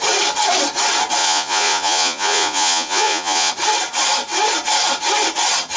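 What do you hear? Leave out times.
Wooden frame saw cutting through a block of very hard dark hardwood held in a bench vise.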